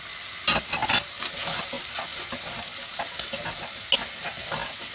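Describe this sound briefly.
Diced carrots and spam sizzling in a saucepan, frying in the spam's rendered fat.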